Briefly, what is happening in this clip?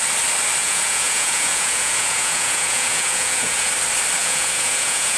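Sawmill machinery running steadily, with a high whine over the engine noise.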